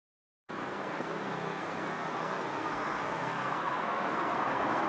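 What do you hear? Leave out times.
Steady city traffic noise.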